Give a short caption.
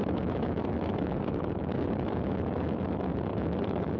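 Steady, loud wind rushing over a bicycle-mounted camera's microphone at downhill speed.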